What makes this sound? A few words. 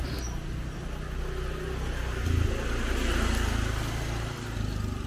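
insect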